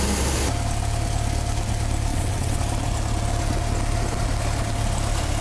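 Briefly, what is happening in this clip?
Single-engine light airplane's piston engine running at idle with the propeller turning, heard inside the cabin as a steady low drone, with a faint steady whine above it.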